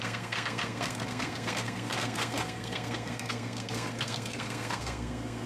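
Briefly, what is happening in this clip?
Quick, irregular plastic clicks and knocks from an HP LaserJet 2015 laser printer's casing and parts being handled.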